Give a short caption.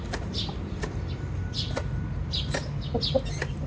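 Backyard chickens foraging among garden plants, with soft clucks and short high chirps repeating all through over a low rumble.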